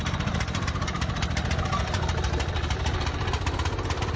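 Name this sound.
lawn mower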